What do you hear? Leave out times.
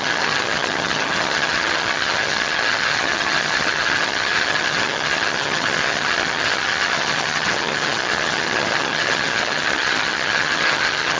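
Microlight aircraft's engine and propeller running steadily in cruise, under heavy wind rush on the open-air microphone.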